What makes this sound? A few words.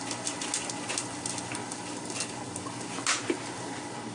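pouring liquid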